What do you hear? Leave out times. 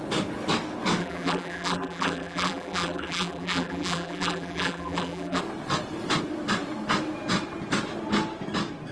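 Steam locomotive working a train, heard in a 1950s archive recording.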